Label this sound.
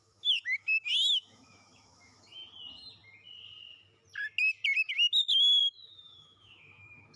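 magpie-robin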